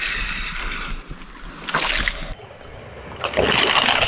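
Water splashing and sloshing in short bursts, one about two seconds in and another near the end.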